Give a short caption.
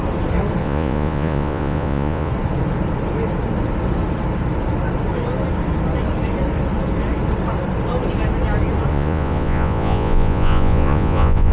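Inside a city bus standing at a stop: a steady low engine hum with faint voices of passengers.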